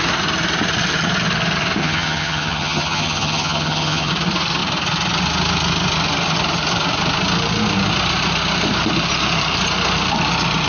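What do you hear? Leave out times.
Massey Ferguson 375 tractor's diesel engine running steadily under heavy load as it drags an overloaded sugarcane trolley, straining hard enough that its front wheels lift off the ground. Just after the three-quarter mark the sound breaks off for a moment and returns fainter, heard from further away.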